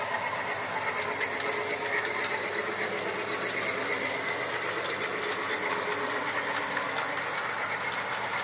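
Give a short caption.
Miniature 5-inch-gauge train running along steel track: a steady, rapid clatter of small wheels and rolling stock over the rails.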